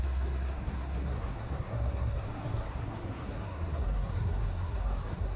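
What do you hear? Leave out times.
Steady high-pitched insect chorus with an even, pulsing trill over a low rumble.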